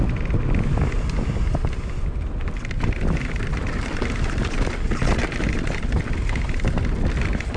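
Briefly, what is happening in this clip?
Mountain bike descending a rough bike-park trail.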